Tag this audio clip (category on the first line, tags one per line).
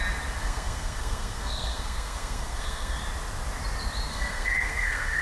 Soundscapes > Nature
natural-soundscape
soundscape
nature
raspberry-pi
meadow
alice-holt-forest
field-recording
phenological-recording